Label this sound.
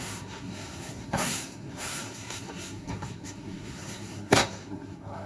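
cutting board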